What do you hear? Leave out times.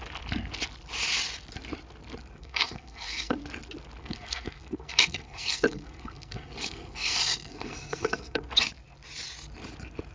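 Close-miked eating of a huge mouthful of instant ramen noodles: several long slurps among wet chewing and smacking mouth sounds.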